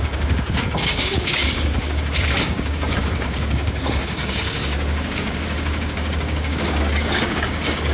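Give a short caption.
Automated side-loader garbage truck running steadily as it pulls up to the curb.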